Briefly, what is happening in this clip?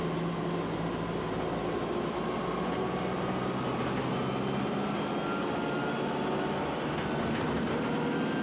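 Cummins ISC Euro 3 diesel engine of a Dennis Dart SLF bus, heard from inside at the rear, working hard as the bus accelerates.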